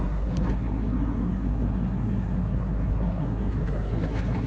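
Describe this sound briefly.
Hydraulic excavator's diesel engine running steadily under load, heard from inside the cab, with a hydraulic whine that shifts in pitch as the boom and bucket move.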